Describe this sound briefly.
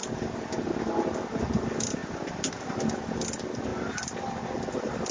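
Torque wrench ratcheting on the connecting-rod cap bolts of an LS 5.3 V8 block during a first tightening pass at 25 ft-lb.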